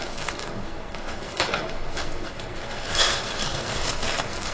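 Plastic packs of raw minced meat crinkling and rustling as they are handled, cut open and squeezed out, with soft pats of the meat dropping into a frying pan.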